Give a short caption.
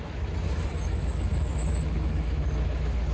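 Light single-engine propeller plane taxiing at low power.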